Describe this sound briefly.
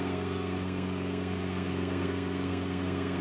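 Engine of a motorized outrigger fishing boat (bangka) running steadily under way, a constant drone.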